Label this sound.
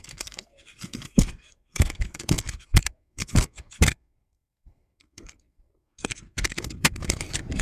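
scraping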